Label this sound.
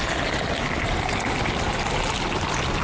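rain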